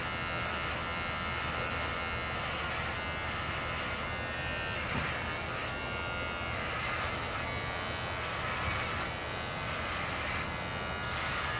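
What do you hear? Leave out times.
Electric hair clippers buzzing steadily as they shave a head close, the buzz wavering slightly from stroke to stroke as the blades run through the hair.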